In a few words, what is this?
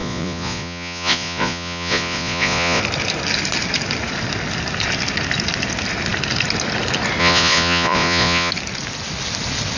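frying pan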